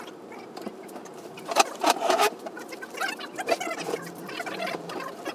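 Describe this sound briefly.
Scattered light knocks, clicks and squeaks of hands and tools working on a grand piano from underneath.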